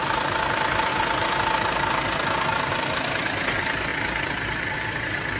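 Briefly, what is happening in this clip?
Tractor-trailer truck's diesel engine idling: a steady low rumble with a thin whine above it.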